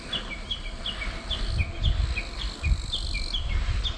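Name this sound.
chirping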